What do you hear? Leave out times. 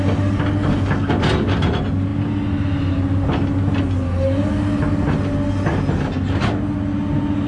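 Kobelco SK250LC excavator's diesel engine running steadily under load.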